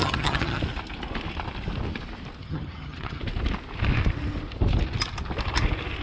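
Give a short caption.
Mountain bike ridden over a rough, wet trail: wind rumbling on the microphone, with rattles and sharp clicks from the bike jolting over bumps.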